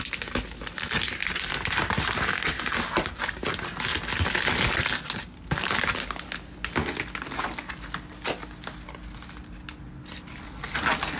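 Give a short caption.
Hands packing an order, with plastic packaging and a metallic bubble mailer crinkling and rustling in irregular bursts mixed with small clicks from the keychain's hardware.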